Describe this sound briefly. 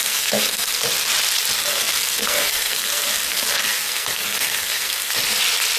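Chicken and rice sizzling in hot chicken grease in a skillet.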